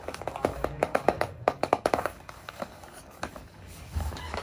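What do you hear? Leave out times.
Long acrylic fingernails tapping rapidly on a cardboard box in quick runs, thinning out to scattered taps and handling.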